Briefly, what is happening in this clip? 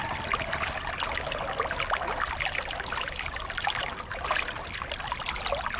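Water streaming from a small hose and splashing over a plastic toy auto rickshaw for most of the stretch.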